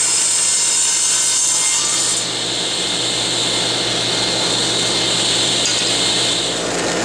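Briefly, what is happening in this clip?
Table saw running continuously while ripping strips of hard Lyptus wood fed along the fence with a push stick.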